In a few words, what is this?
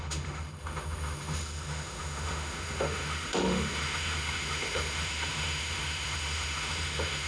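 hammer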